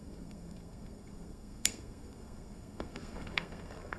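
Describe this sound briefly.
Hands handling a motorcycle intercom headset's speaker plug and cable inside a helmet.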